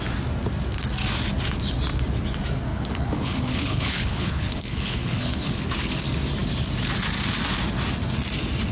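Hands crumbling dry, gritty moulded blocks of sand and dirt: a continuous run of crisp crunches and crackles as the lumps break apart and loose grit pours down, over a steady low rumble.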